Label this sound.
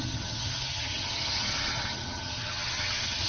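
hose spray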